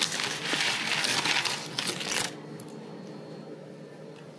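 A plastic bag crinkling and rustling as a hand rummages in it and pulls out a bundle of fresh noodles, for about two and a half seconds, then stopping; a low steady hum runs underneath.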